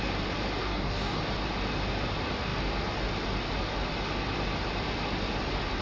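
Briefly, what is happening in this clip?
Steady low hum under an even hiss, unchanging in level.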